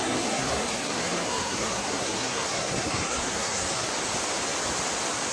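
Steady rush of ocean surf on a beach, with wind buffeting the microphone in low gusts near the start and again about two and a half seconds in.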